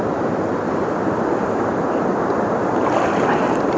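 Steady rush of river water running through shallow, rocky current.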